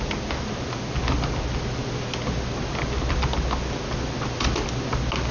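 Computer keyboard being typed on: faint, irregular keystrokes, with a few louder key presses near the end.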